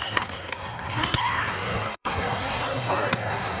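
Players' and spectators' voices in a gym, with sharp knocks of a volleyball bouncing on the hardwood floor and being struck. The sound drops out for an instant a little past halfway.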